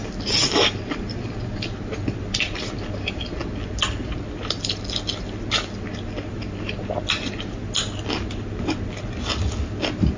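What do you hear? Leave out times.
A person chewing and biting food by mouth: scattered soft crunches and mouth clicks.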